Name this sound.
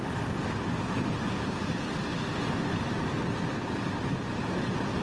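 vehicle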